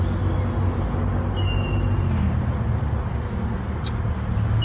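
Steady low rumble of road traffic, with a brief thin high tone about halfway through and a faint tick near the end.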